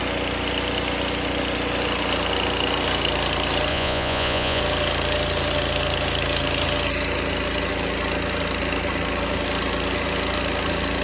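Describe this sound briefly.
Old Vermeer stump grinder's engine running steadily.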